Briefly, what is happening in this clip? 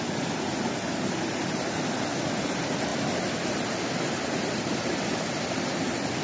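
Mountain stream rushing over rocks: a steady, even wash of running water.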